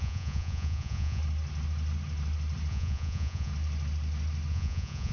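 Toyota 4A-GE 20-valve inline-four, breathing through open individual throttle bodies with filters, idling steadily with a deep, even drone.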